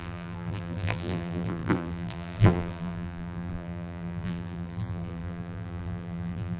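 Curved grooming scissors snipping fur around a dog's face: a scattering of short, sharp metallic clicks, the loudest about two and a half seconds in, over a low steady hum.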